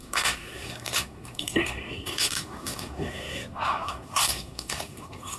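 Crisp fried papad (poppadom) crunching as it is broken by hand and bitten: a string of sharp, dry cracks.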